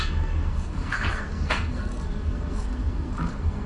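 Twisted cotton thread zipping across the skin of the chin as facial threading plucks out the hairs: four short, sharp zips, the first the loudest, over a low steady hum.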